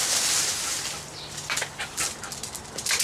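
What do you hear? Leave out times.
Jack Russell terrier snapping at hanging water balloons: sharp clacks of its jaws in quick irregular runs, with water splashing as a balloon is bitten.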